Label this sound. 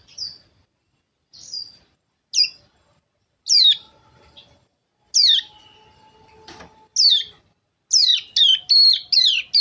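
prinia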